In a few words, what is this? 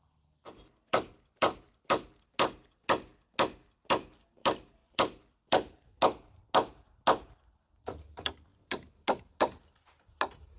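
tool strikes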